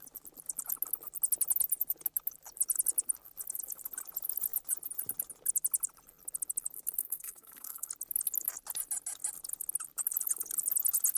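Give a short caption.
Bats chattering.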